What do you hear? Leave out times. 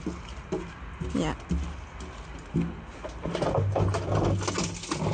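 Manual grape crusher at work: its rollers turning and crushing black grapes, with irregular clicks and crunches.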